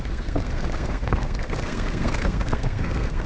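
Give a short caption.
Wind buffeting the camera microphone at riding speed, with a mountain bike rattling and clattering over a rough downhill trail in many quick knocks.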